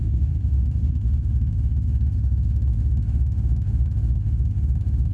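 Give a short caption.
Twin-turbo LS3 V8 of a 1971 Chevelle restomod idling steadily, a deep, even low rumble.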